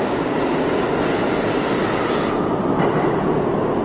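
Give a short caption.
R32 subway train moving through an underground station.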